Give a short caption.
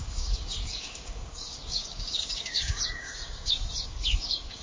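Hand work with a tool: scattered clicks and soft knocks.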